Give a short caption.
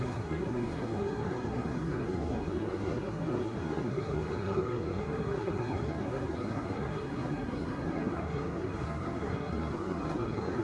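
Train running steadily at speed, a continuous rumble of wheels on rail heard from the driver's cab, with no changes or knocks.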